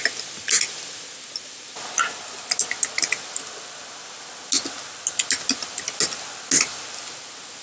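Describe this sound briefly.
Typing on a computer keyboard.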